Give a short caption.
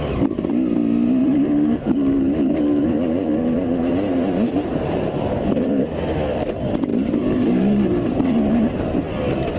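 Yamaha YZ250 single-cylinder two-stroke motocross engine, heard close up on board while riding. It revs up and down over and over as the throttle opens and closes through the corners and straights.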